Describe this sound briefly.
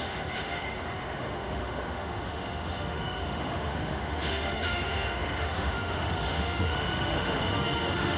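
MBTA Green Line Type 9 light-rail train running into an underground station platform.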